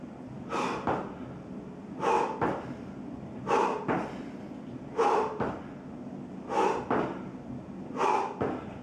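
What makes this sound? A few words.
breathing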